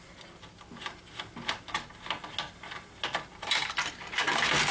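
Small plastic clicks and taps as parts and wire connectors inside a projector's opened plastic housing are handled and pulled loose, turning into a dense run of clicking and rattling near the end.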